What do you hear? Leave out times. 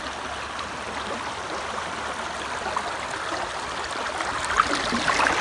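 River current rushing and gurgling over a shallow riffle, heard from an inner tube at water level. It grows slowly louder as the tube drifts into faster water.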